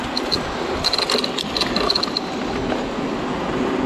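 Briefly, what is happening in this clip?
Wind buffeting the camera's microphone and tyre noise from a Zero 10x electric scooter riding down a city street, a steady rumble.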